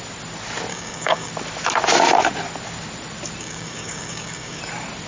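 Insects chirring steadily in a high pitch. A little over a second in come two sharp clicks and a short rattle as the break-barrel Ruger Mark I pellet pistol is closed after cocking and handled.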